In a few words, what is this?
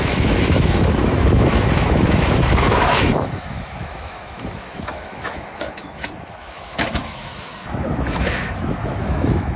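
bicycle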